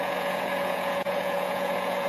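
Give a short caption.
Gear-cutting machine running steadily as it cuts teeth into a steel pump shaft: a continuous mechanical hum with a steady whine.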